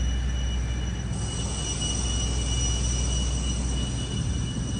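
Boeing 747's APU and air-conditioning packs running on the ramp: a steady high whine in two thin tones over a constant low rumble.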